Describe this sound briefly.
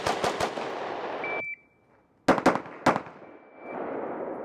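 Rifle gunfire: a few single shots.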